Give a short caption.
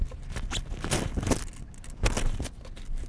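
Rustling and scraping as drawing materials are handled on the table.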